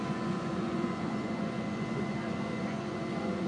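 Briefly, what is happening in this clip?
Hydraulic excavator's diesel engine running steadily while the boom and bucket are worked, with a steady whine held over the engine noise.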